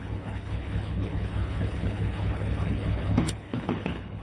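A steady low rumble, then about three and a half seconds in an aerial firework shell bursts with a sharp bang, followed by a few scattered crackling pops.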